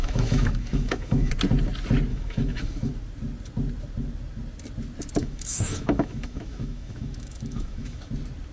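A plastic cable tie being threaded around a wire and hose, with small clicks and handling knocks and a short rasping zip about five and a half seconds in as the tie is pulled through. A steady low rumble runs underneath.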